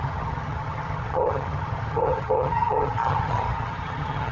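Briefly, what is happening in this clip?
A dog barking over and over in short, yippy barks, often two or three in quick succession, with brief pauses between runs.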